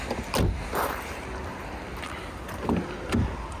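A 2012 Vauxhall Astra hatchback's tailgate is pushed down and slams shut with a loud thud about half a second in. Near the end come two sharp clicks as a rear passenger door is unlatched and opened.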